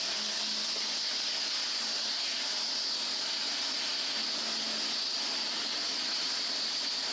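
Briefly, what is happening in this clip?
Jet airliner engines.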